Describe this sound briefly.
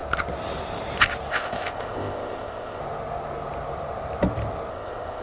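Soldering iron and solder wire being worked along a metal tag strip: a handful of faint clicks and taps.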